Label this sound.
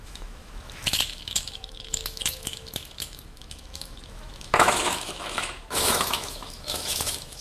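seashells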